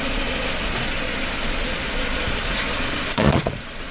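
A quick cluster of knocks on plastic about three and a half seconds in, as a toddler is set down into a plastic ride-on toy truck, over a steady low background hum.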